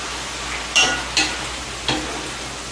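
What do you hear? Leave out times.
Rice noodles and vegetables frying in a pan with a faint steady sizzle, while a utensil stirs them and knocks against the pan in irregular sharp taps.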